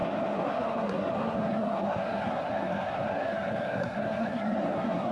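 Steady, low background noise of a stadium crowd and field ambience, as picked up by the broadcast's field microphones, with no distinct events.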